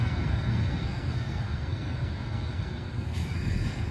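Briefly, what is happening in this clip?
Diesel railcar train pulling away, its low engine and running rumble fading steadily as it recedes down the line.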